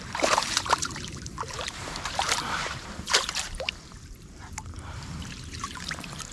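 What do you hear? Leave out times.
Knocks and clicks of handling in a kayak, over a steady low rumble.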